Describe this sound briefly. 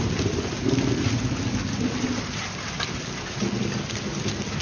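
Hail and heavy rain pelting wet pavement: a dense, steady hiss with scattered small hits and a low rumble underneath.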